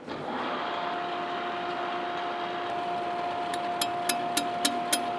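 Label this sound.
boring mill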